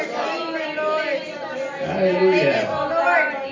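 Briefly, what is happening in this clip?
Several voices praying aloud at once, with one man's voice into a microphone loudest among them.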